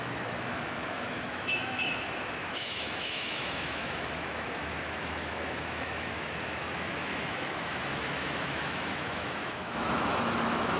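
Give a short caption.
Diesel engine of a Caio Apache VIP II city bus on a Mercedes-Benz OF-1722M chassis running as the bus moves through the terminal.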